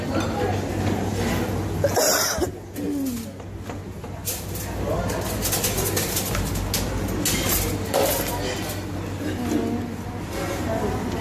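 Canteen ambience: murmur of other people's voices with dishes and cutlery clinking, and one louder sharp clatter about two seconds in.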